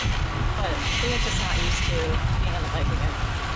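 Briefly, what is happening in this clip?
Wind buffeting the microphone of an action camera on a moving road bike, a constant low rumble with a rushing hiss, with faint snatches of voices underneath.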